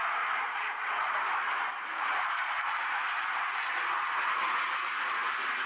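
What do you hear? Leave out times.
Su-27UB jet fighter's twin AL-31F turbofan engines in a flying display.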